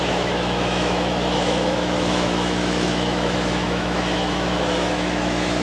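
Flat-track racing motorcycles running laps in a race, a steady engine drone.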